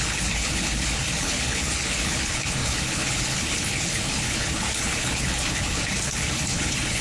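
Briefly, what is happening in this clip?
Steady rain falling, with individual drops ticking sharply here and there throughout.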